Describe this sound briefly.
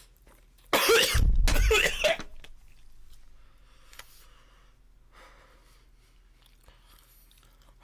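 A man coughing after food went down the wrong pipe.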